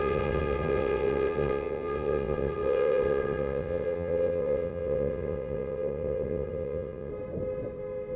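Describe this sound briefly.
Vehicle horns held in long blasts over the rumble of a moving car and wind on its microphone.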